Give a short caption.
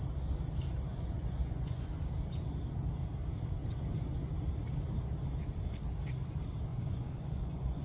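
Insect chorus: a continuous high-pitched drone that holds steady throughout, over a steady low rumble.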